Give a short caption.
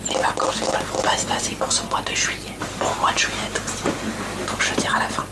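Close-up whispered speech in French, a young male voice whispering softly and steadily to the microphone.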